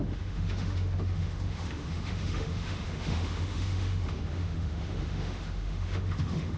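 A boat's engine running steadily, with the noise of water and wind around it.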